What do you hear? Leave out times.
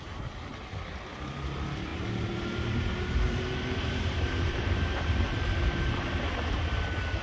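Vehicle on the move.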